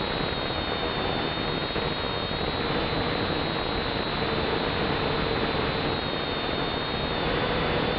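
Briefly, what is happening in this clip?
A quadcopter's electric motors and propellers whirring steadily, heard close up from the drone itself. There is a high whine that wavers slightly in pitch.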